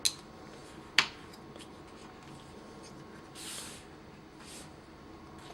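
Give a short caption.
Plastic transforming-robot toy figure being handled and posed.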